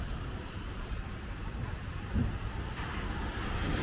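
Road traffic passing on a rain-wet city street. A vehicle's engine hum and tyre hiss swell near the end as it draws close.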